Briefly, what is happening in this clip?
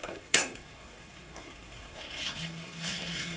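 Steel spatula scraping and clinking against a stainless steel pan while stirring a thick onion–tomato masala, with a few sharp metallic clinks.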